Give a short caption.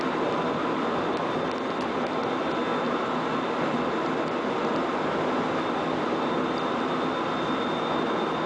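Interior running noise of a Korail 311000-series electric multiple-unit car moving at speed: a steady rush and rumble of wheels on rail, with a thin, steady high tone over it.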